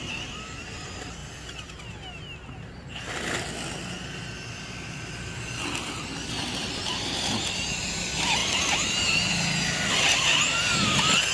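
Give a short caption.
Cordless drill with a spade bit boring holes through plywood form panels, its motor whine rising and falling as each hole is cut. The sound breaks off abruptly a couple of times.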